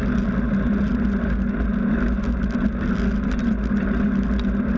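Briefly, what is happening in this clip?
Steady rolling noise from a bicycle in motion: wind rumbling on the bike-mounted camera's microphone and a knobby tyre humming on asphalt, even in level throughout.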